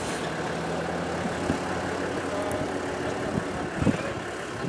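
Pickup truck engine running steadily as the loaded truck drives slowly past, the hum fading after about three seconds. A short low thump about four seconds in.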